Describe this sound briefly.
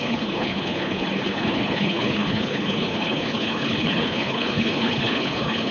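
Car engine and tyre noise inside the cabin while driving at road speed.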